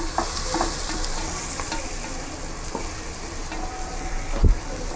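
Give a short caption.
Chopped onions, turmeric and whole spices sizzling in hot oil in an aluminium pressure cooker, with a wooden spatula stirring and scraping against the pot in scattered clicks.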